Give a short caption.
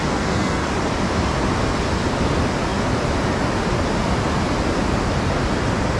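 Strong wind buffeting the microphone over the steady rush of a swollen, fast-flowing river at a barrage: one even roar.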